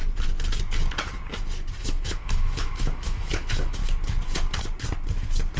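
A tarot deck being shuffled by hand: a quick, irregular run of soft clicks and slaps of card against card.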